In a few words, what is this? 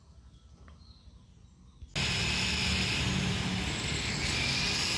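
machinery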